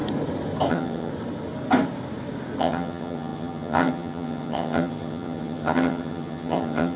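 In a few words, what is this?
wooden clock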